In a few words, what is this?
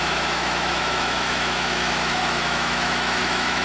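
stump grinder engine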